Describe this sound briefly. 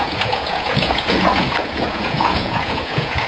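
Many dogs eating from their bowls at once: a busy, steady jumble of chewing, licking and slurping.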